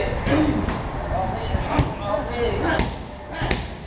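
Strikes landing on Thai pads and the body during Muay Thai padwork and clinching: several sharp slaps about a second apart, the loudest shortly before the end, with short shouted calls between them.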